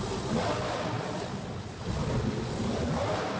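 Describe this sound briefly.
Monster truck engines revving hard and easing off in waves inside an arena.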